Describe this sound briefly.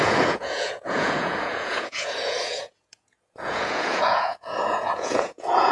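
Close-miked wet chewing and lip-smacking of someone eating soft braised beef bone marrow, as a run of quick clicky mouth noises.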